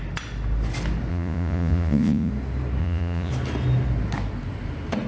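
Steady low machine drone, with a few light metallic clicks from a homemade pipe wrench being turned on the inner tie rod joint of a steering rack.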